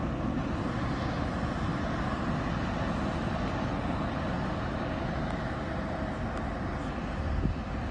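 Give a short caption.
Steady rushing background noise with a faint hum through it, unchanging throughout.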